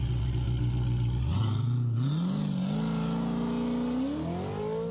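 Cammed, supercharged V8 of a C7 Corvette Z06 revving up for a burnout. A steady low rumble gives way, about one and a half seconds in, to a climbing engine pitch that levels off and then climbs again near the end.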